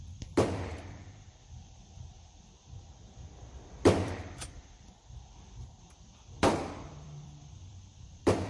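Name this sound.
gunshot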